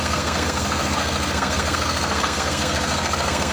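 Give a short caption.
Stationary single-cylinder diesel engine running steadily, driving a circular saw blade that rips a long wooden plank.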